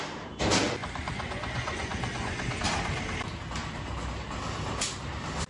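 A vehicle engine running steadily, its sound rising sharply just under half a second in and then holding, heard inside the enclosed metal deck of a car carrier; it stops abruptly near the end.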